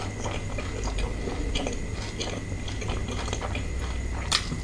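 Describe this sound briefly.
Close mouth sounds of a person eating butter chicken with raw onion: steady wet chewing with several louder crisp crunching bites.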